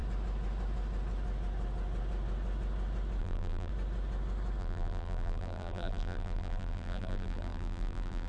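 Tow truck engine idling steadily, a low even hum with a regular beat. A few brief squeaky chirps sound between about five and a half and seven and a half seconds in.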